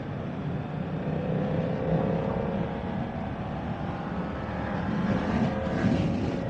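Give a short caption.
BMW F900R's parallel-twin engine pulling hard under acceleration.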